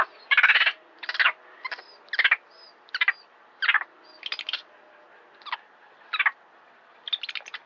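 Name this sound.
monkey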